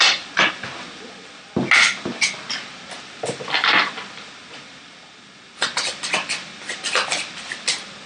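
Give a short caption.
Playing cards being shuffled by hand and laid down on a wooden table: bursts of quick snapping clicks and taps, with short pauses between the bursts.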